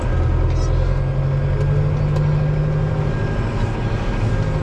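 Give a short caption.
Valtra N91 tractor's diesel engine running steadily under load, pulling a plough through wet ground, heard from inside the cab as a low, even drone with a faint constant whine.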